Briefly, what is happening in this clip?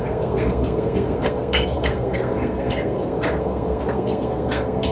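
Cats eating wet food from ceramic bowls.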